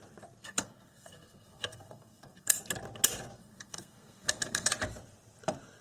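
Clicks and light scraping of AR-15 upper and lower receivers being lined up and fitted together by hand, with scattered sharp clicks and a quick cluster of them about four and a half seconds in.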